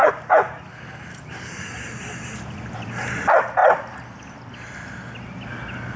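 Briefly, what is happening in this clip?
A dog barking up at birds in a tree.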